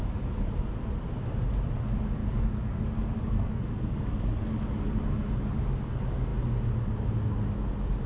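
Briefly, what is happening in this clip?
Steady low rumble of wind and road noise during a city bicycle ride, with traffic around.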